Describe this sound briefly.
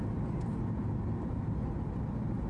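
Cabin noise of a Boeing 737 MAX 8 descending on approach with flaps extended: a steady, deep rumble of engines and airflow, with a faint constant hum above it.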